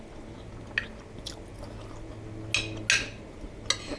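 A person eating: chewing, with a utensil clinking sharply against a plate several times, the two loudest clinks close together about three seconds in.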